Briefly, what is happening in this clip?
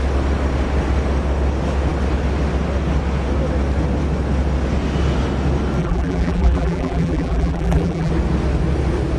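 Steady low rumble of vehicles on the street, with indistinct voices now and then and a couple of sharp clicks late on.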